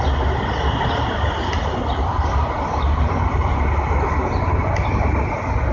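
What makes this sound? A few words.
traffic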